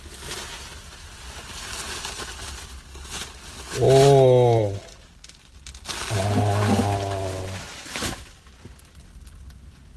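Plastic bubble wrap crinkling and crackling as it is pulled apart by hand. Around the middle come two short wordless groans, then a sharp click, and the handling goes quieter near the end.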